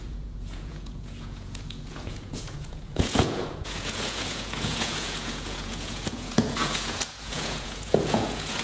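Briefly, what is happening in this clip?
A plastic mailer bag and the wrapping inside it crinkling and rustling as a parcel is torn open and a pair of sneakers is unwrapped.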